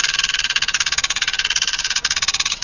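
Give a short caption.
Hammer tapping a sheet-metal flange over wooden boards clamped in a vise to fold it, a rapid, high, chattering run of taps in three long stretches with short breaks.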